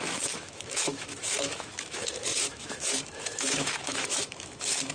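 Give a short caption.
Draw knife stripping bark from a pine log in repeated pull strokes, each a short scrape with the bark tearing away.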